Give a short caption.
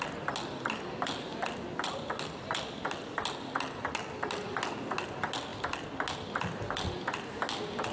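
Celluloid-style table tennis ball clicking back and forth off bats and table in a long, fast rally.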